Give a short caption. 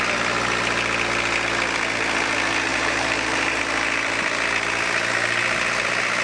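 Engine running on a test stand, steady and loud.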